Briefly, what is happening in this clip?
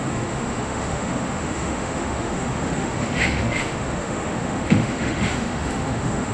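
A steady high-pitched whine over a constant hiss.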